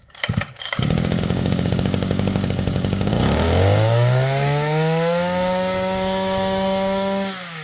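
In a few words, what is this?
brush cutter engine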